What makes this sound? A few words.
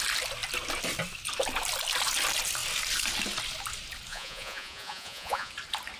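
water pouring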